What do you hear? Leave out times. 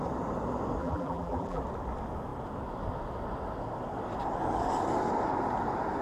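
Steady rushing noise of riding a Hiboy S2 Pro electric scooter: wind on the microphone and tyres on the road.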